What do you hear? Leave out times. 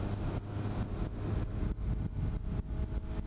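BMW F800 GS parallel-twin engine running at a steady cruising speed, with wind rushing over the microphone.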